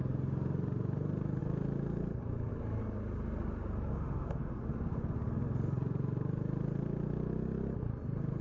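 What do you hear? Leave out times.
Kawasaki Dominar 400's single-cylinder engine through its stock exhaust, pulling on the road.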